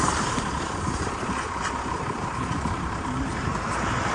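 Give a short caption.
Cabin noise inside an Isuzu V-Cross pickup driving on a snow-covered road: the engine and tyres running with a steady low rumble.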